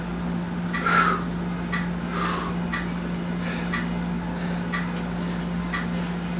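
A steady low hum with faint regular ticks, about two a second, and a few soft rustles.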